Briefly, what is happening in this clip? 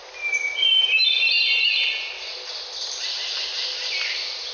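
Hermit thrush singing.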